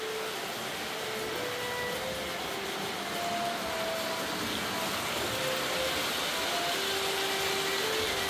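Model train running on its track with a steady whirring rumble of motor and wheels. Over it, a simple tune plays as single held notes, one after another.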